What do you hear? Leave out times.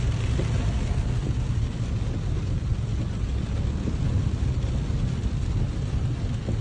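Heavy rain falling on a car's roof and windshield, heard from inside the car, over a steady deep rumble.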